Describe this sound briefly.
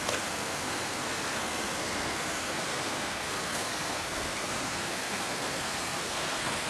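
Steady, even rushing of a nearby waterfall, unbroken throughout, with a couple of faint high chirps over it.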